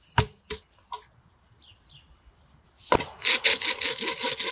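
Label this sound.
hand saw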